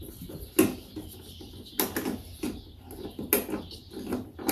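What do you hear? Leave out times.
Hand ratchet wrench clicking in quick runs as a socket turns a bolt.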